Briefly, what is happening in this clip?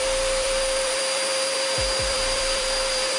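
An electric motor running steadily: an even rushing whir with a constant whine, and a few low knocks along the way.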